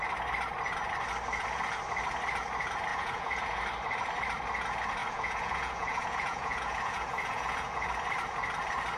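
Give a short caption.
Model railroad trains running: a steady mechanical rattle and whir with no breaks or sudden sounds.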